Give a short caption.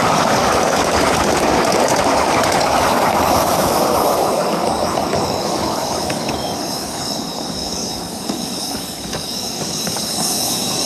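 Miniature steam railway train running, heard from a ride-on passenger car: a steady rumble of locomotive and wheels on the rails.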